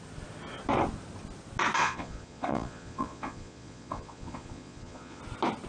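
Kitchen handling clatter: a plastic tub and a kitchen knife knocking on a plastic chopping board as diced raw pork is pushed off the board into the tub. A string of separate sharp knocks, the loudest cluster about one and a half seconds in and a last single knock near the end.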